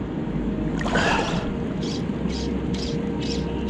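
River water rushing steadily around a wading angler, with a brief rustle about a second in; from about halfway, fly line is stripped in with short, regular pulls, each a quick high scratchy zip, about two a second.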